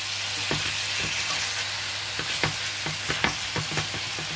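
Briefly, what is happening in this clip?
Steady sizzling in a nonstick wok as parboiled broccoli, cauliflower and carrots stir-fry with black fungus and pork.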